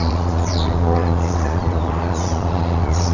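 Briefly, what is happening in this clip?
Birds calling at the shoreline: short, high chirps and whistles.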